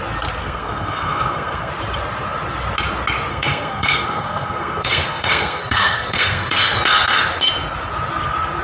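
Hammer striking a metal tubular drift to drive a ball bearing onto the hub of a Kubota L1802DT front-axle bevel gear. A few single taps, then a quick run of about eight ringing metallic strikes, roughly two or three a second.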